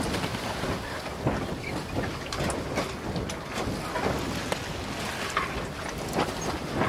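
Steady rushing noise with many scattered clicks and knocks.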